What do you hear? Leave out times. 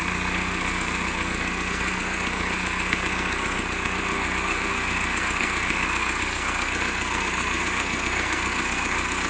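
Cummins 4D102 four-cylinder diesel engine running steadily on a stand, at an even idle.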